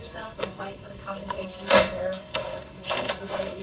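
A single sharp knock about two seconds in, against soft voices and handling sounds.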